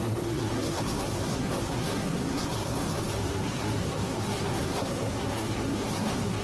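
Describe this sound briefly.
Ballpoint pen writing on the paper of a spiral notebook: faint, irregular scratching strokes with a few small ticks, over a low steady hum.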